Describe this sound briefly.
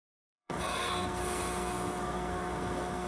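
Steady electrical hum of fish-room equipment, several steady tones layered together.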